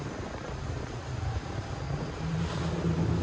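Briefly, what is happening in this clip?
Twin 225 hp outboard motors running under way at speed, with wind and water rushing past the hull.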